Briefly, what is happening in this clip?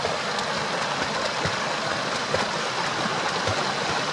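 Shallow, rocky creek rushing steadily over stones and a small cascade. Scattered small splashes come from a dog wading and pawing in the water.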